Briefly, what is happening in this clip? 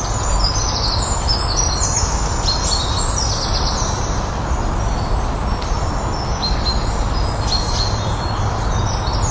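Small birds chirping over a steady low background rumble.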